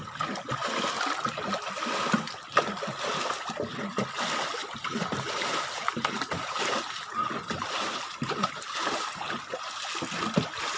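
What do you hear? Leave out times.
Water splashing and sloshing in irregular scoops as a swamped wooden outrigger canoe is bailed out by hand.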